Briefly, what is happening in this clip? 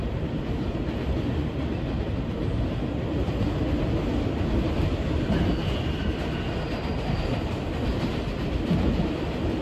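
R62A subway car in motion, a loud steady rumble of wheels on rail heard from inside the car.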